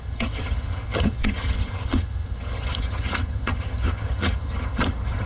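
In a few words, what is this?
slime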